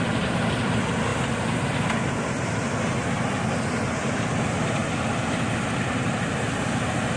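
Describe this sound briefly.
World corn combine harvester (102 HP) running steadily while harvesting corn, its engine and threshing machinery giving an even, unbroken noise.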